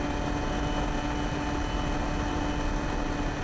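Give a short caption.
Radio-control Me 163 Komet model's motor and propeller droning steadily, heard from the camera mounted on the plane, with air rushing over the microphone. The pitch dips and rises a little a few times as the throttle changes, and the wind rush swells briefly in a turn.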